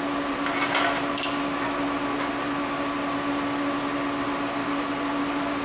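A few light metallic clinks about a half to one seconds in, as aluminum plates are handled and set together on a steel welding table, over a steady electrical hum.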